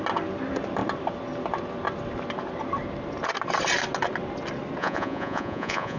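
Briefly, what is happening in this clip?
Irregular light metallic clicks and clinks of a hand folding tool and locking clamps being worked along the flange of a car door skin as it is folded over.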